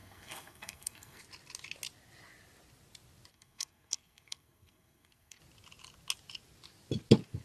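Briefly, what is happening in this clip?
9mm cartridges being pushed one by one into a Beretta 92FS-pattern pistol magazine by hand: faint, irregular small metallic clicks.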